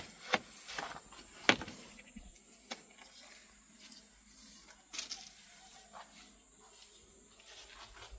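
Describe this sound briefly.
Irregular knocks and clicks with several short scraping passes, as of hand work with stones and tools on rock and earth; the longest scrape.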